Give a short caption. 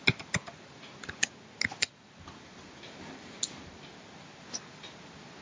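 Computer keyboard keys tapped one at a time as a phone number is typed in: a dozen or so separate clicks at an uneven pace, some in quick pairs.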